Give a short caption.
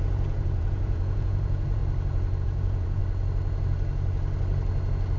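Piper Warrior's four-cylinder engine and propeller at takeoff power during the takeoff roll, a steady low drone.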